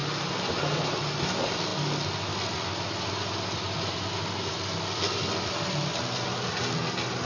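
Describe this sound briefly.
Toro ZS4200T zero-turn riding mower running steadily, its engine under load and its deck blades cutting through tall, dense meadow grass.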